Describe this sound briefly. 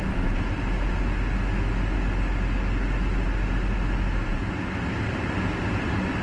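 Steady road and engine noise of a car driving at speed on an expressway, heard from inside the car.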